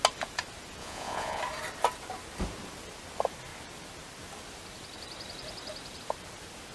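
Gloved hands handling empty aluminium drink cans and rope: a scatter of light clicks and taps, with one dull thump about two and a half seconds in. A faint, fast high trill sounds briefly about four and a half seconds in.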